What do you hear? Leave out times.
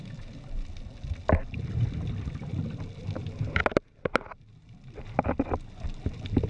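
Underwater sound heard through a camera housing: a muffled, surging low rumble of wave surge and water movement, with scuba regulator exhaust bubbles and scattered small clicks.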